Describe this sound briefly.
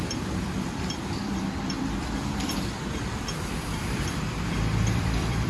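Hong Kong double-decker electric tram running along its street track.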